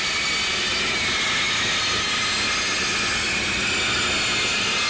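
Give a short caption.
Bandsaw running, its blade cutting through a white plastic panel: a loud, steady noise with a high whine throughout.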